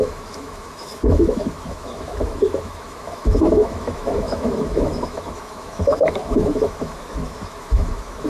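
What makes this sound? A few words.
water splashing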